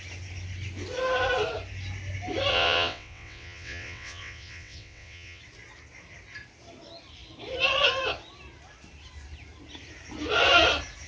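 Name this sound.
animal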